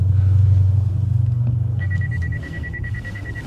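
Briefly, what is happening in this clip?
A phone ringing tone.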